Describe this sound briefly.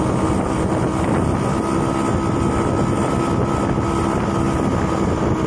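Yamaha motorcycle engine running at a steady cruise.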